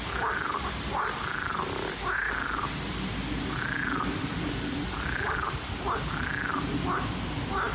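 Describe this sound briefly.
A chorus of pond frogs giving mating calls: many short croaks repeated in quick succession.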